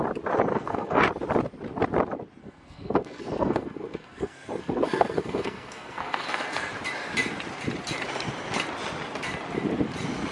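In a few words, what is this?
wind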